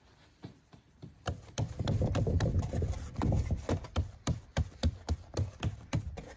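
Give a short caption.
Bread dough being patted and slapped between the hands while it is shaped into a ball, a quick run of soft pats with low thumps.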